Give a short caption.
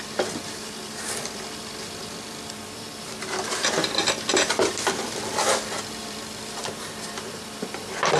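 Light knocks and clatter of panels and parts being handled.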